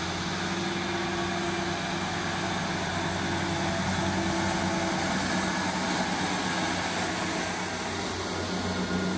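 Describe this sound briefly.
Class 158 diesel multiple unit departing a station.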